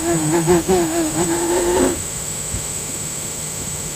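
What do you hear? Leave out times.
Wingbeat buzz of a hover fly, a wasp-mimicking flower fly, flying close around. The pitch wavers up and down as it darts about, fading.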